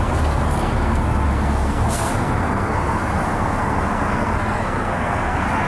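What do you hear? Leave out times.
Articulated LiAZ 6213.22 city bus idling at a stop.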